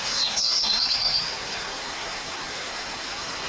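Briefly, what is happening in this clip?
Birds calling over a steady watery hiss.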